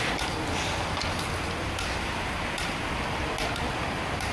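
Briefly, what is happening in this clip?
A metal serving bowl clinking against steel platters as Kabuli pulao rice is scooped and piled: about a dozen sharp clinks at uneven intervals over a steady background noise.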